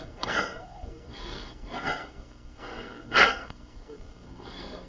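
A man breathing hard into a microphone: quick, audible breaths, about seven in a few seconds.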